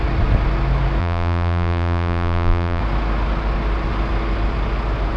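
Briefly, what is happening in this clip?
Heavy diesel engine running steadily at low revs.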